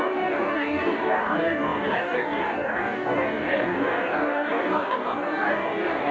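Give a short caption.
Crowd chatter: many people talking at once in a steady hubbub of overlapping conversation, with no single voice standing out.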